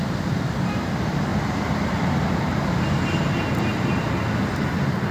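Steady low background rumble with no speech, with a faint brief high tone a little past the middle.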